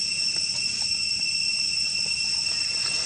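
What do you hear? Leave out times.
Steady chorus of forest insects: a continuous high-pitched drone made of several unchanging tones.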